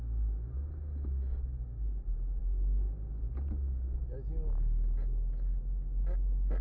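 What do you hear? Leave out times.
Car engine and road noise heard from inside the cabin as the car pulls away from a traffic light and drives on.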